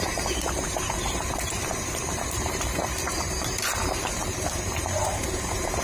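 Pot of bamboo-shoot curry bubbling at the boil: a steady run of small pops and patter, with one louder click about four seconds in.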